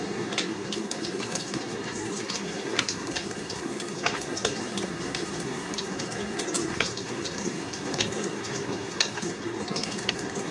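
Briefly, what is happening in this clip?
Oxtail pieces sizzling in hot oil in a wok, a steady sizzle with frequent small crackles and pops.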